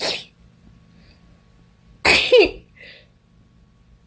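A short, soft breathy sound, then about two seconds in a single loud, sudden sneeze with a falling pitch at its end.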